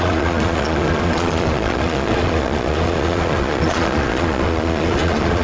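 Crawler bulldozer's diesel engine running steadily under load as it cuts and pushes soil, with two sharp knocks about a second in and again about three and a half seconds in.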